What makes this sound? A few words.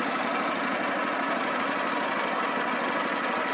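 tractor engine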